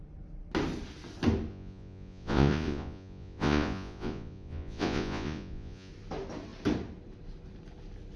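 About nine sharp bangs, spaced irregularly over some six seconds, each dying away quickly, over a steady low hum.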